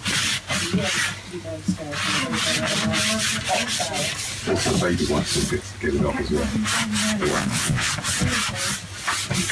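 A cloth rubbing over a freshly waxed, chalk-painted cabinet in repeated short strokes, buffing off the excess wax.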